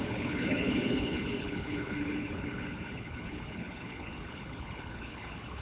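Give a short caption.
Six-car Transperth B-series electric train passing through the station at speed and running off down the line, a steady whine over rail noise, fading away.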